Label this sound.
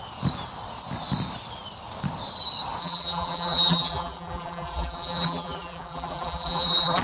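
firework cake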